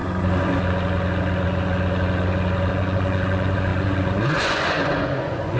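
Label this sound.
car engine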